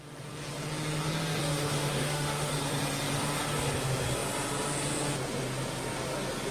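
SL-2 quadcopter delivery drone flying with a parcel slung beneath it, its propellers and motors giving a loud, steady hum and whir that comes in just after the start. The pitch of the hum shifts slightly about five seconds in.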